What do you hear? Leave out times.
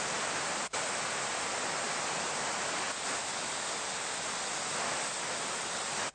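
Spotting gun spraying cold water through a stained fabric to flush out a red wine stain.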